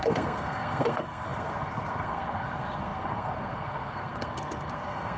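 Two short knocks of timber on wood about a second apart, as a pine batten is handled on a bench of planks, over a steady outdoor background noise.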